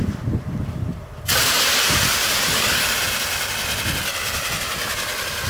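Portable liquid oxygen unit venting liquid oxygen: a loud, steady hiss that starts suddenly about a second in, as the liquid sprays out and boils off into vapour.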